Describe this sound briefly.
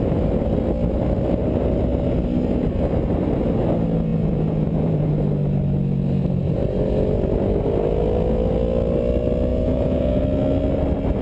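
Motorcycle engine heard from the rider's seat.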